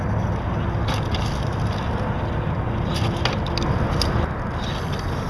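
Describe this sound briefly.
RC scale rock crawler working over granite boulders: tyres scraping and crunching on rock with scattered sharp clicks, and a faint on-and-off whine from its electric motor and gears.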